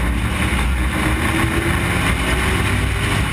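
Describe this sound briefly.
Street stock race car's engine at racing speed around a short oval.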